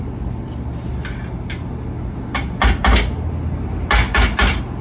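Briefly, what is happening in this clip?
Sharp knocks and clatters of a bowl and utensils being handled on a kitchen countertop. There are a few single knocks early.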